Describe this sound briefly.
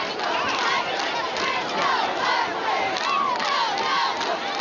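Crowd of spectators and sideline players shouting and cheering.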